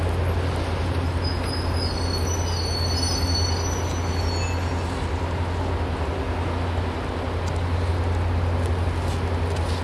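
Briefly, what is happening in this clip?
Steady low outdoor rumble, traffic-like.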